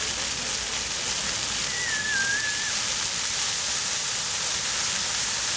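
Floor fountain's rows of water jets spraying up and falling back onto a wet stone plaza: a steady, even hiss of splashing water.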